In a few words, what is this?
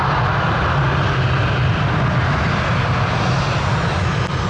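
airplane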